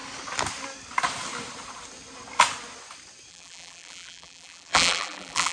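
A small bird's feathers being plucked by hand: soft rustling and tearing. Near the end come two sharp, loud knocks about a second apart, with lighter ticks between them.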